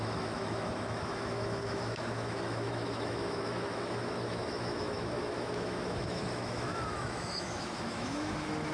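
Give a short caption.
Electric AXI brushless motor and propeller of a small radio-controlled Pitts Special biplane whining in flight.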